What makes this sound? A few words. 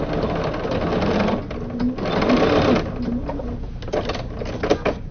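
sewing machine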